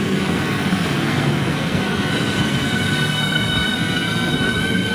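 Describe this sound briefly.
Southeastern Class 395 Javelin electric train pulling away and gathering speed, its traction motors whining in several tones that rise steadily in pitch, over the rumble of wheels on the track.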